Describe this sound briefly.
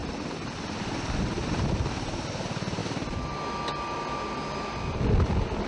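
Mil Mi-26 heavy-lift helicopter taking off and climbing away, its eight-blade main rotor beating rapidly and steadily over the turbine noise.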